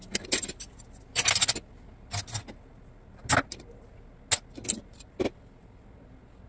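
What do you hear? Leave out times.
Metal kitchen utensils clinking and clattering as they are handled and set down in a drawer.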